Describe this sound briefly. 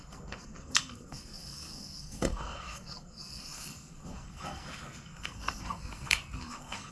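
Chewing and mouth sounds of a man eating chicken biryani by hand, close to the microphone, with many short sharp clicks scattered throughout.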